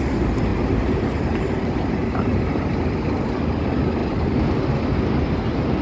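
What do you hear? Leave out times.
City street traffic: a steady low rumble of idling and passing vehicle engines with a faint steady hum.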